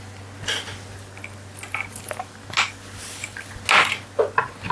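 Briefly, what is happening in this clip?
Handling noise of cables and small connectors being fiddled with by hand: a handful of short, scattered clicks and scrapes as multimeter test leads are readied to connect to a temperature probe.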